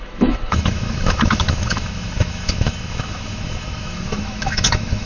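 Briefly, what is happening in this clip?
Fast-forwarded background noise.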